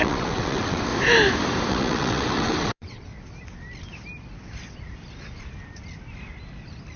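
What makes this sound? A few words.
surf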